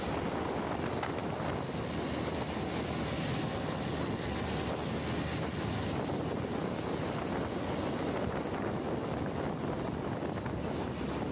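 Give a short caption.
Steady wind rush and road noise of a moving motorcycle, picked up by a phone's microphone.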